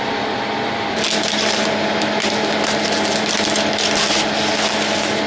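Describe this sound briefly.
Plastic film crinkling and crackling as it is peeled off frozen puff pastry sheets, over a steady low hum.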